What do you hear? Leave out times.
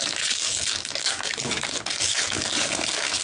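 Foil booster-pack wrapper crinkling and crumpling in the hands: a dense, continuous crackle.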